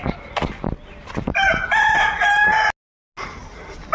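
A rooster crowing once, starting about one and a half seconds in and cut off suddenly near three seconds, after a few sharp clicks in the first second.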